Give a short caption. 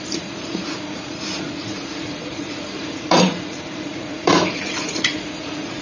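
Hand mixing rice flour and water into dough in a bowl, with soft handling sounds.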